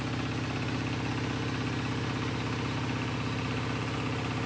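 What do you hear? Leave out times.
Small stationary diesel engine running steadily under load, driving a rice milling machine as milled rice pours out.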